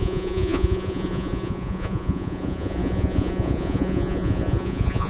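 Water poured from a kettle into a cooking pot, a splashing pour near the end. Before it comes a rapid high ticking lasting about the first two seconds, over a steady hum.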